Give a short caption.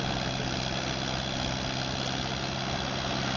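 Allis-Chalmers D-14 tractor's four-cylinder engine pulling a weight-transfer sled.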